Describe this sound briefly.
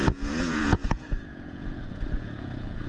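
Motocross bike engine revving up and backing off again and again while being ridden on a track, the pitch climbing and falling with each pull of the throttle, and a few brief sudden drops in sound along the way.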